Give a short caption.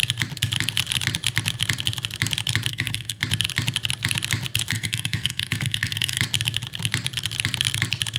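Continuous typing on a 65% mechanical keyboard fitted with broken-in stock Cherry MX Brown tactile switches (1.2 million actuations) on an aluminium plate, O-ring mounted with no foam.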